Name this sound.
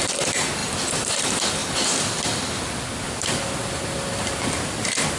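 clicks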